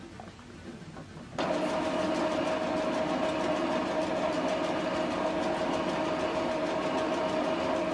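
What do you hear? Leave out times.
Epson XP-4205 inkjet printer running its first initialization after new ink cartridges are fitted.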